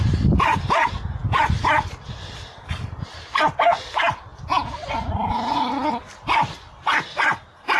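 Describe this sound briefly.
Small dog barking in short sharp yaps that come in quick clusters.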